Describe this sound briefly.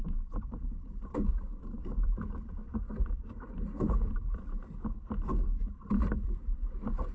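Water splashing and knocking against a small fishing boat, with irregular knocks throughout and wind rumbling on the microphone.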